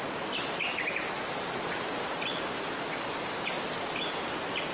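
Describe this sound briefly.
Nature ambience: a steady rain-like hiss with scattered short, quick bird chirps.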